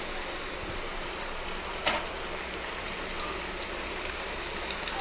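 Hot oil sizzling and bubbling in a kadai, deep-frying small pinches of ragi flour and spinach pakodi batter, with scattered small pops and one sharper pop about two seconds in.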